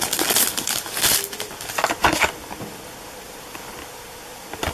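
Clear plastic packaging crinkling and crackling as it is handled and pulled off a box. A quick run of crackles lasts about two and a half seconds and stops, and another crackle comes near the end.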